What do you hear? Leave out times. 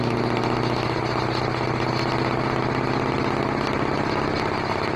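Scania S650's V8 diesel engine running under way, a steady deep pulsing note.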